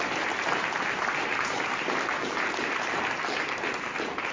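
Audience applauding steadily, the clapping tapering off near the end.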